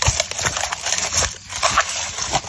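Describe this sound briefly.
Gloved hand kneading raw pig ears with marinade, ginger and lemongrass in a metal bowl: wet squelching with irregular sharp clicks and knocks.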